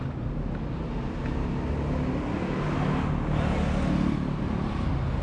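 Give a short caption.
Steady road traffic noise, with a car engine running close by.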